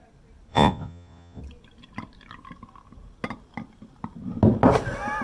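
Carbonated malt drink poured from a glass bottle into a drinking glass: a light glass clink about half a second in, faint trickling and fizzing ticks, then a louder pour with splashing near the end.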